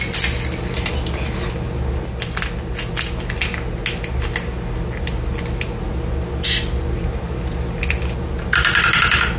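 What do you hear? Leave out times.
Computer keyboard being typed on in irregular runs of keystrokes with short pauses.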